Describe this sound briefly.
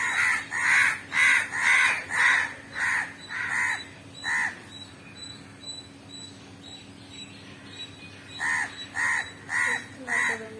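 Crow cawing.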